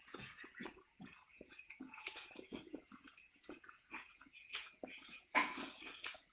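Lambs eating dried sorghum stalks, with irregular crisp crunching and rustling of the dry stalks as they bite, pull and chew; a thin steady high tone sounds for about two seconds in the middle.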